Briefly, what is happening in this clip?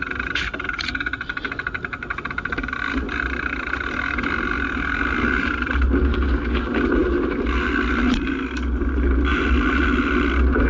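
A vehicle engine running steadily while it moves slowly along.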